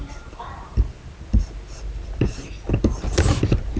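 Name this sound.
clicks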